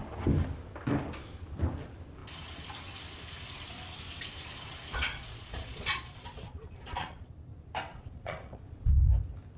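Kitchen tap running into a sink, with a few dish clinks, shut off abruptly about six and a half seconds in. A few knocks come before it, and scattered clicks follow. Near the end there is a heavy low thump, the loudest sound.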